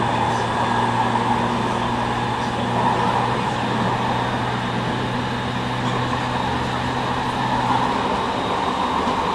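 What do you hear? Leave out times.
Running sound inside the motor car of a JR East 209 series 3000 subseries electric train with Mitsubishi GTO-VVVF traction, travelling at a steady speed.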